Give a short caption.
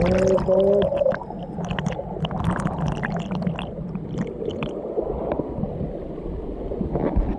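Creek water gurgling and splashing.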